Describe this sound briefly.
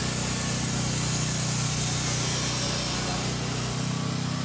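A motor running steadily, a low even drone that holds without a break.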